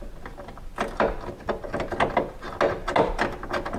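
Irregular small metallic clicks and taps as a nut is started by hand onto a bolt of a loosely fitted bonnet-strut mounting bracket, the loose bracket parts rattling. Two louder clicks come about a second in and again about three seconds in.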